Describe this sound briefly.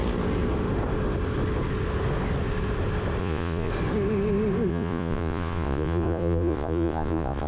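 Motorcycle engine running at a steady cruising speed, a constant drone with road and wind noise over it.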